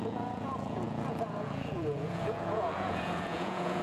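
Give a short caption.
Autocross race cars' engines running hard on a dirt track. Their pitch climbs in steps and drops several times as they rev up through the gears and back off.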